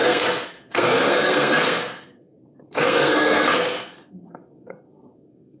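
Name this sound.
food chopper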